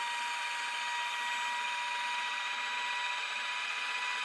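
LG front-loader direct-drive washing-machine motor spinning a generator rig through a 6.2:1 step-up multiplier drive, running with a steady whine over a whirring noise. The noise comes from the multiplier drive.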